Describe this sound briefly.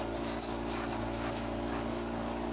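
Kubota RTV500 utility vehicle's engine running at a steady speed while the machine drives through snow pushing a front snowblade, heard from the driver's seat.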